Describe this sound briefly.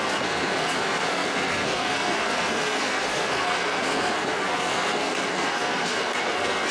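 Passenger coaches of a departing train rolling past at low speed.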